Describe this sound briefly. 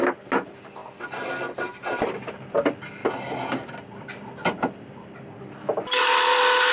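Workshop tool sounds: scattered clicks, knocks and bursts of hissy scraping as the carriage of a manual tile cutter is handled on its steel rails.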